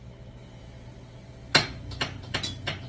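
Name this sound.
clicks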